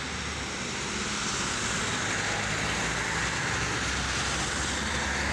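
Cars driving past on a city street, engine hum and tyre noise growing louder as vehicles come up from behind and pass.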